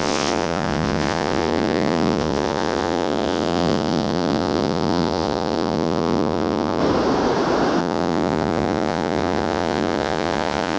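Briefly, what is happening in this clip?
Ocean surf breaking on a beach, a continuous wash that swells and eases as the waves come in, with wind buffeting the microphone.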